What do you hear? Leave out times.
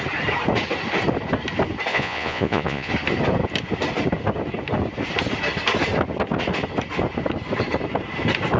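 Running noise heard from inside a moving MEMU commuter train: a steady rumble with wheels clattering over the rails throughout.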